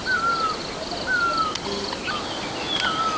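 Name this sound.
bird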